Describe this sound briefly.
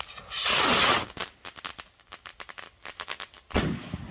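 Funke Gigant salute rocket firing.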